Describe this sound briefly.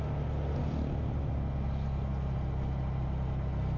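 Engine and road noise heard from inside a moving vehicle's cabin: a steady low drone while cruising on the highway.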